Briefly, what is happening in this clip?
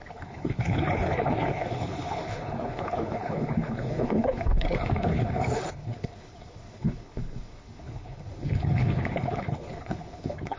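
Scuba diver breathing through a regulator underwater.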